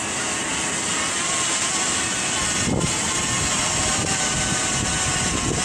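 DJI Mavic Mini's propellers whining steadily as it hovers close by. From about three seconds in, wind buffets the microphone in low irregular thumps, the strongest one first.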